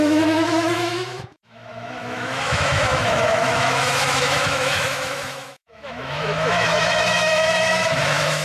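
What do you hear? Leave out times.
Rally cars driven flat out on a loose dirt stage, engines revving up and down through gear changes as they slide past. The sound comes as five separate passes, each cut off abruptly.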